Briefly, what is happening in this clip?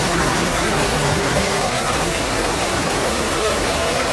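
Ares I-X rocket's solid rocket booster firing during its climb.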